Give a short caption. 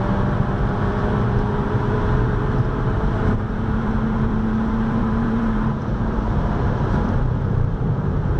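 Seat Leon Cupra 280 ST's turbocharged 2.0-litre four-cylinder engine, with a custom exhaust, heard from inside the cabin pulling hard at high speed, its pitch climbing slowly.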